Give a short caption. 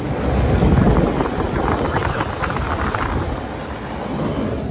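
Loud rushing, rumbling air noise buffeting the microphone, swelling and easing.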